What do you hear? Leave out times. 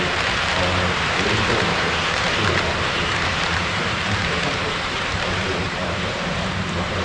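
HO-scale model trains running on the layout.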